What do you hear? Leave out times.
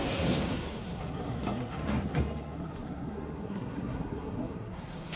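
Keihan 2600 series 0 subseries electric train at a stand: two loud compressed-air hisses.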